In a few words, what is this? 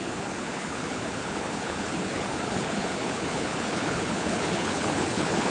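waterfall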